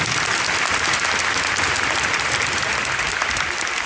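Large stadium crowd of football supporters applauding, breaking out suddenly and holding steady.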